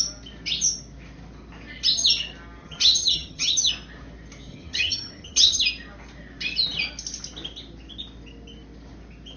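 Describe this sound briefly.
Caged goldfinches and Raza Española canaries singing and calling together.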